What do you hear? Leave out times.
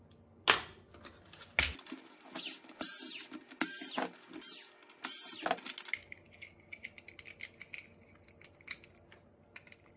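Plastic parts of a partly dismantled Roomba 539 robot vacuum being handled and pried apart by hand: scattered sharp clicks and knocks.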